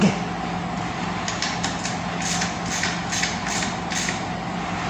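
Small clicks and light scrapes of hands and a tool working on a buggy differential: a sharp click and a soft knock at the start, then a run of faint quick clicks from about one and a half seconds in to past the four-second mark, over a steady low hum.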